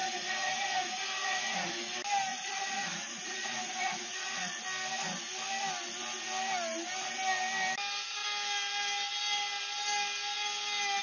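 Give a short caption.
Electric angle grinder fitted with a sanding disc, sanding a wooden tabletop. The motor gives a steady whine whose pitch wobbles as the disc is pressed and moved over the wood.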